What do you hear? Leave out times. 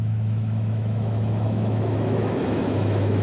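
A heavy vehicle passing by.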